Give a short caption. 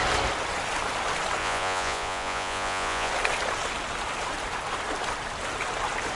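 Seawater splashing and streaming off the hull of a submarine as it is hoisted out of the sea, a steady rush of water.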